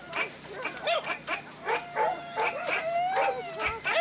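Dog yelping and whining in a rapid string of short calls that rise and fall, with one longer drawn-out whine near the end.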